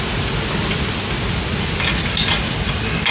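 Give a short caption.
A steel hand tool clicking and tapping against the metal bolts and housing of a mini tiller's pump as it is bolted on.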